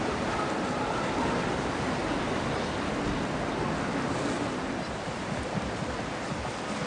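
Steady rushing noise of water and wind, with no distinct events.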